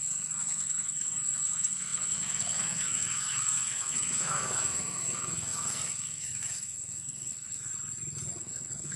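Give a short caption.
Steady high-pitched drone of insects in the surrounding trees, unbroken throughout.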